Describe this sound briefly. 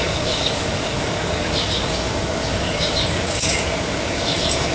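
Outdoor background with birds chirping on and off, broken by a few sharp clicks and knocks.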